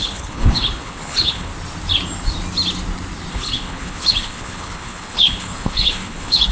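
A small bird chirping over and over: short, high notes, often in pairs, every half second or so, with faint outdoor background noise and a few soft knocks.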